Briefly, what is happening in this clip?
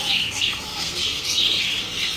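Flock of pigeons fluttering and flapping their wings as they crowd a hand to feed.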